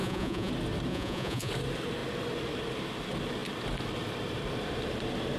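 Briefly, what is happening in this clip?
Car driving, heard from inside the cabin.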